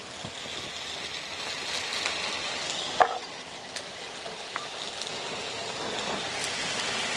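Beef liver, soaked in milk, and nopal pads sizzling in hot oil on a comal, with small pops and crackles, growing a little louder. One sharp knock about three seconds in.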